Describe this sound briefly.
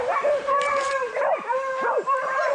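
A pack of beagles baying in chorus, many overlapping high yelping and howling voices without a break, as the hounds hold a group of wild boar at bay.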